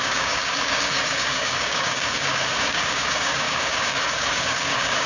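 Tree Fort ground fountain firework burning, a steady hiss as it sprays sparks across the pavement.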